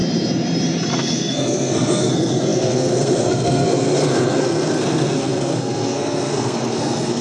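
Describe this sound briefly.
Helicopter turbine engine spooling up.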